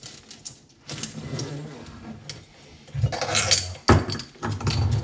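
Metal kitchen tap and its flexible braided steel supply hoses handled and shifted about on a wooden worktop: rustling, rattling and clinking, busier from about three seconds in, with a sharp knock about four seconds in.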